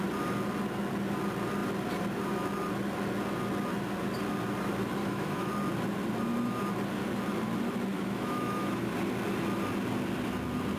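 Large mining rope shovel with a 35-cubic-yard dipper swinging a load of rock over a haul truck, its machinery giving a steady low drone. A high beeping alarm sounds on and off over it.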